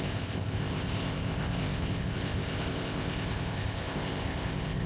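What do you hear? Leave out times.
Tohatsu outboard motor running at a steady cruising speed, pushing a small boat; a constant low engine drone that holds one pitch. The newly repaired motor is running well.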